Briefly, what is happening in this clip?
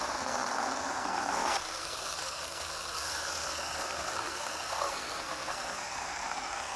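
A BeiHong 6-inch 21-volt cordless pruning chainsaw runs and cuts through a log.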